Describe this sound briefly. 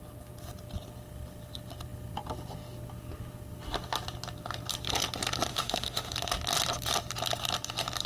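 Foil wrapper of a trading card pack being torn open and crinkled by hand.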